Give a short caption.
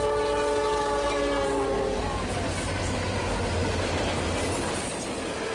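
Diesel freight locomotive horns sounding a series of long blasts, the pitch dropping as the locomotive passes. The later blasts come from a Norfolk Southern GE C44-9W (Dash 9) leading an autorack train at a grade crossing.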